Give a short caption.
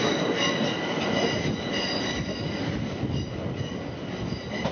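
Electric trains rolling past over jointed track, wheels clicking.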